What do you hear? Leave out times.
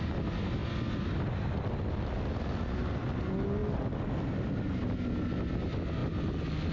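Triumph Street Triple RS 765's three-cylinder engine at full track pace. Its pitch climbs in repeated sweeps as it accelerates up through the gears and drops back between them.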